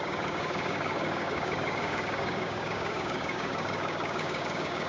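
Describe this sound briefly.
A diesel tractor engine running steadily at idle.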